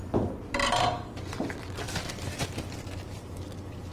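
Plastic packaging of ground turkey being peeled open and handled, crinkling faintly, with one sharp clatter about a second in.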